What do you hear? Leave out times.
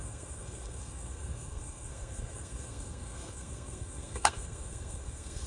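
Insects chirring steadily over a low steady rumble.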